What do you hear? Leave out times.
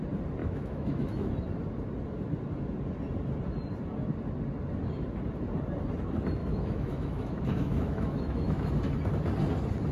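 Interior of an R160A subway car running between stations: a steady rumble of wheels on the rails, with occasional clicks as the wheels cross rail joints.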